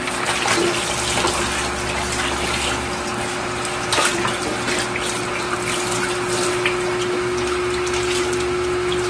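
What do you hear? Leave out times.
Tap water running and splashing into a stainless steel sink, with irregular wet rubbing and splashing of hands washing raw chicken pieces.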